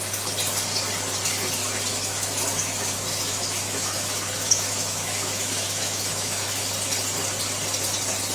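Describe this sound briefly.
Water running and splashing steadily in a fish tank's circulation, with small scattered ticks and a constant low hum underneath.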